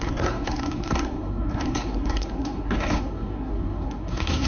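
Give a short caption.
Thin clear plastic food packaging handled on a countertop: irregular sharp clicks and crackles as a plastic tub is pressed and moved.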